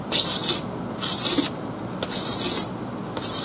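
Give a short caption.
Razor blade scraping a sag off cured automotive paint on a car door's bottom edge.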